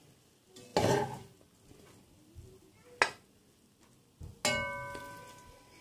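A metal spoon scraping and clinking against a nonstick cooking pot and a ceramic plate as food is served out: a scraping clatter about a second in, a sharp clink about three seconds in, and a ringing clink near five seconds.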